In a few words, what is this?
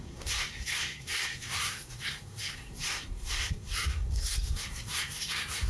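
scrub brush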